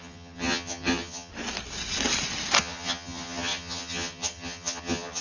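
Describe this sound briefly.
Shaved ice being scooped with a spoon and crunched in the mouth close to the microphone: many irregular crisp crackles and crunches.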